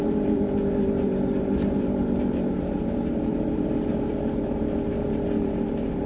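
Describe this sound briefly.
Federal Signal 2T22 dual-tone siren winding down slowly, its chord of several tones gliding gradually lower and growing fainter.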